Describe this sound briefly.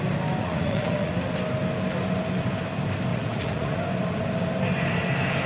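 Bukit Panjang LRT C801B car (Bombardier Innovia APM 300R, rubber-tyred) running along its guideway, heard from inside the car.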